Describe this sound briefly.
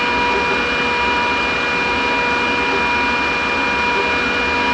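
Glowforge Plus laser cutter's cooling fans running together with an external exhaust fan: a steady fan noise carrying a high whine at several fixed pitches. Most of the noise comes from the cooling fans inside the Glowforge.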